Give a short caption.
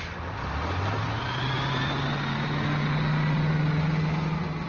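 City bus pulling away.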